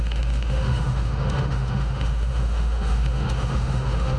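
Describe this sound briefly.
Steady wind rumble on the microphone of a camera on a road bike riding at racing speed, with road and tyre noise from the bunch of bicycles around it.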